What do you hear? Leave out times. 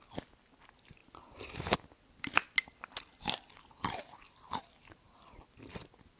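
Close-miked chewing of crunchy cereal.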